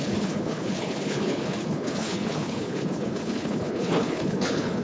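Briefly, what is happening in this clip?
Busy food shop ambience: a steady hum of background noise with scattered short rustles and knocks.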